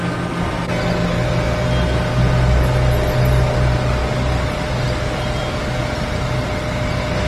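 Steady rumble of an engine running, with a faint whine joining about half a second in.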